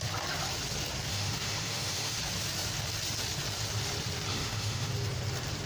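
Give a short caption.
Vegetables cooking in boiling gravy in a wok, a steady bubbling hiss.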